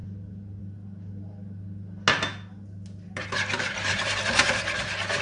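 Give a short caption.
A wire whisk beating two eggs in a large mixing bowl.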